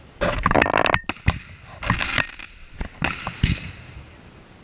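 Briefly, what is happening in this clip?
Aerial firework shells going off.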